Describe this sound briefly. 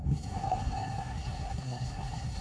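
Submersible pump running underwater while it sucks sludge off a pond bottom.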